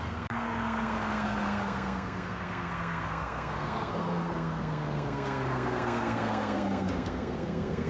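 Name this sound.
vehicle engine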